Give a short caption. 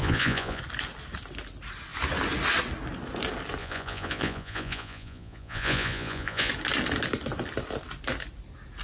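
Hands squeezing, crumbling and dropping loose powdered gym chalk: soft, irregular crunches and rustles of the powder, with a few sharp clicks.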